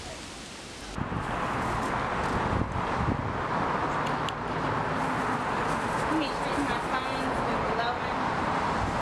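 Steady city traffic noise that sets in suddenly about a second in, with faint voices talking under it.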